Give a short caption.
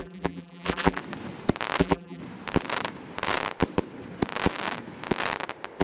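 Classic 'Mutant' fan-shaped firework battery firing a rapid string of shots: sharp launch pops and bursts in the air one after another.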